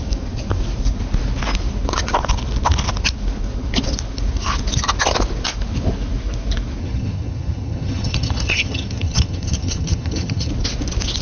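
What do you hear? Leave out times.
Close-up handling of makeup on a glass plate: sharp clicks and taps of lipstick cases, with scraping and crunching as lipsticks are cut and pressed eyeshadow is crushed.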